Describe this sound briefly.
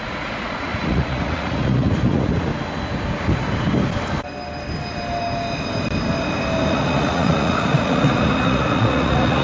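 Articulated low-floor tram running past on street track, its wheels rumbling on the rails.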